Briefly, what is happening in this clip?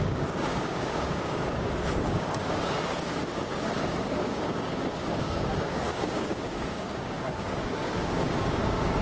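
Wind buffeting the microphone over the steady rush of a departing car ferry's engines and churning harbour water.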